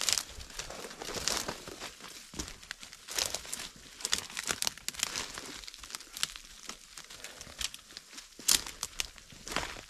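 Irregular crunching and crackling of footsteps through dry leaf litter and brush on the forest floor.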